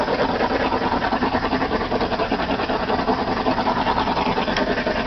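Steady hiss of a small handheld torch flame being passed over wet acrylic pour paint.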